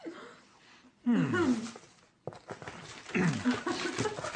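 Low, breathy laughter that falls in pitch, twice, with rustling and clicks from handling snack packaging in the second half.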